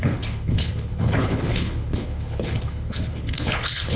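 Light metal clicks and scrapes from a steel hole-saw arbor being handled and fitted into a 3-5/8-inch hole saw, irregular, with a sharper click near the end.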